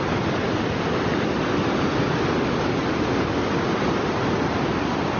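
Waterfall cascading over a wide rock ledge: a loud, steady rush of water.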